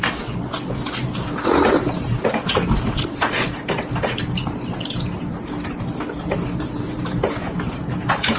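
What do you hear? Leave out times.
Close-up eating sounds of people chewing biryani eaten by hand: scattered wet lip smacks and mouth clicks over a steady low hum.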